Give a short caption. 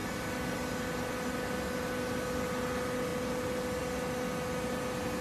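TCM horizontal hydraulic baler running.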